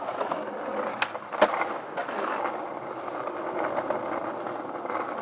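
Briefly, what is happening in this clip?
Skateboards rolling on concrete, with sharp clacks of boards popping and landing and trucks grinding on concrete ledges.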